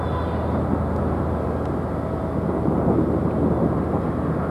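Steady low engine rumble of a passenger ship under way, coming in head-on.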